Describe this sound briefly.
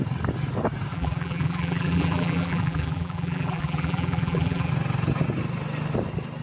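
Motorcycle engine of a tricycle running steadily under way, heard from inside the passenger sidecar.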